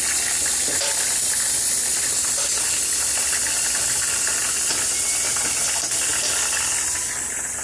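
Battered chicken thighs sizzling in a pan of coconut oil and coconut milk: a steady frying hiss with a few sharp pops.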